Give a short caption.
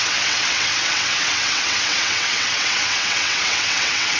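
KiHa 54 diesel railcar at engine start: a loud, steady hiss with a faint low engine hum underneath.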